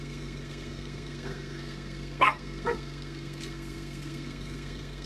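Two short, sharp calls about half a second apart, a little past the middle, over a steady low hum.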